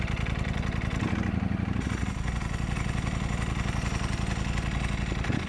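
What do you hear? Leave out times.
2019 Ducati Panigale V4S's 1103 cc V4 engine, fitted with a dry clutch, running as the bike is ridden slowly. The note shifts briefly a few times as the throttle changes.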